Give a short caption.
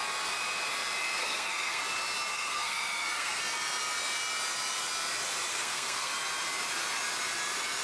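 Jet engine of the Bone Shaker jet semi truck running with a loud rushing roar.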